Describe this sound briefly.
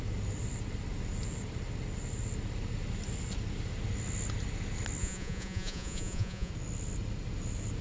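Car engine running with a steady low rumble, heard from inside the car.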